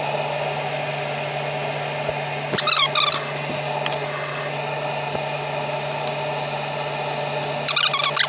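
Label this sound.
clamps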